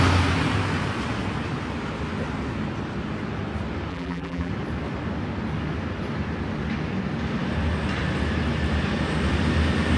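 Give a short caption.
Surround field recording of road traffic: vehicles passing one after another, their noise swelling and fading.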